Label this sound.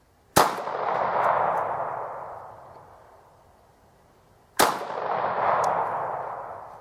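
gunshot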